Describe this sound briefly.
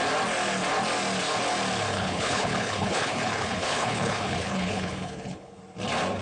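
Turbocharged Subaru EJ22 flat-four running loud and being revved up and down repeatedly, on its first run after its turbo was relocated.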